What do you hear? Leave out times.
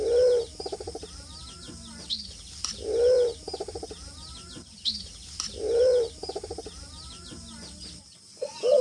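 Wild forest pigeon cooing.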